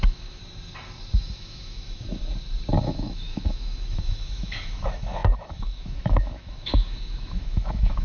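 Wind rumbling on an action camera's microphone, with a steady hiss, and scattered sharp knocks and clanks of hands and gear against the steel spire, several of them in the second half.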